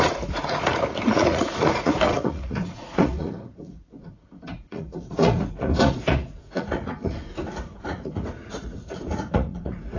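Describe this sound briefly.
Hand ratchet wrench clicking in short runs, mixed with knocks and clatter of metal parts being fitted.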